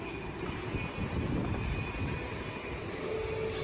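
Wind buffeting the microphone on an open ship deck: a steady rushing noise with uneven low rumbles.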